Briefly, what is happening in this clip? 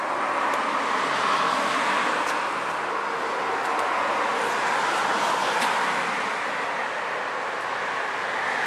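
Street traffic noise: a steady road hum.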